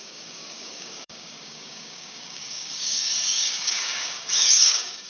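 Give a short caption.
Traxxas 1/16 Slash VXL radio-controlled truck driving on a wet road: its brushless electric motor whirs and its tyres hiss through the water, swelling and fading with each pass.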